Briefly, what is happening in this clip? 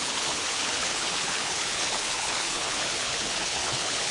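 Steady rushing of Cucumber Falls, a narrow waterfall splashing onto the rocks and pool at its base.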